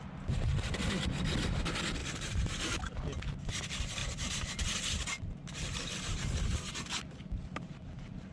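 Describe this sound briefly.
Silky folding hand saw cutting through a firewood log.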